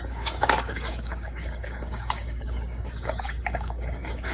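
Two golden retrievers crunching and licking small pieces of ice off a wood floor: irregular sharp crunches and clicks.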